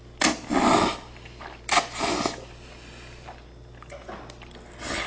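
People slurping cold noodles: two long, noisy slurps about a half and two seconds in, and a shorter one near the end.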